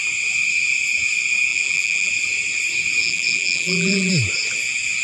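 Night insects, crickets among them, trilling steadily in several high pitches, with a faster pulsing trill for a second or so near the end. About three and a half seconds in, a brief low voice-like call falls in pitch.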